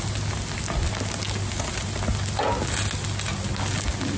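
Eggs frying in oil on a Blackstone 28-inch steel griddle top: a steady sizzle with many small scattered pops and crackles.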